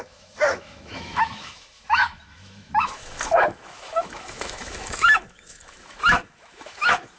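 Hunting hounds barking repeatedly, about ten sharp barks at roughly one a second.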